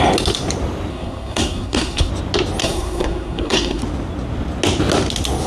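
Scattered sharp clicks and light knocks of tools and parts being handled, irregularly spaced, with a few close together near the end.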